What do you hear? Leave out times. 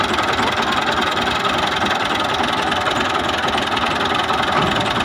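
New Holland Fiat 480 tractor's diesel engine running steadily.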